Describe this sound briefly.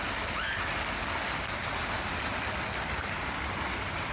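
Steady rush of falling water from a man-made garden water feature.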